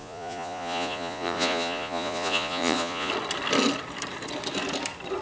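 Children's bikes and a plastic tricycle rolling on asphalt: a fast, continuous mechanical ticking and rattling that fades near the end.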